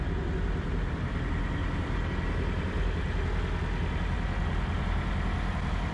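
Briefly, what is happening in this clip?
Parked semi trucks' diesel engines idling: a steady low rumble with a faint steady whine above it.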